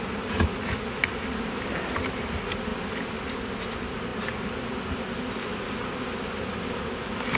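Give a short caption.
A swarm of honey bees humming steadily around an open hive box, with a few soft knocks along the way.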